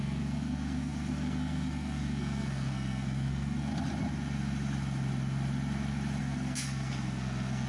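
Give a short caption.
Heavy construction machine's diesel engine running at a steady, even speed.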